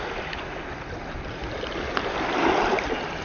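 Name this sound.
water lapping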